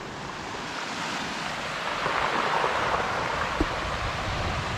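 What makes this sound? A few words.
ocean waves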